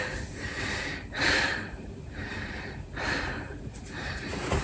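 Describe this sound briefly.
A man's heavy breathing as he catches his breath after a set of twenty sit-ups.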